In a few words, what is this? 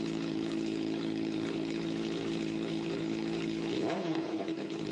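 motorcycle engine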